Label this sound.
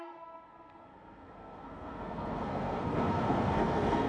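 train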